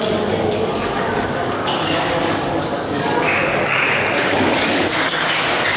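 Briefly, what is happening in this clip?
Table tennis ball clicking off bats and table during a rally, over a steady murmur of voices in a large hall.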